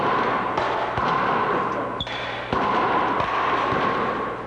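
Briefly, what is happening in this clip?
One-wall handball rally: repeated sharp smacks of the rubber ball off players' hands, the wall and the wooden gym floor, heard in a large echoing hall with a few brief high squeaks among them.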